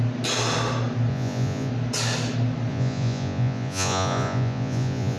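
A man's forceful exhales, one with each rep of an overhead dumbbell lift, three in a row about every two seconds, over a steady low hum.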